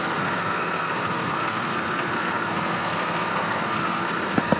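A vehicle engine idling steadily, a constant drone and hum; one faint short tick near the end.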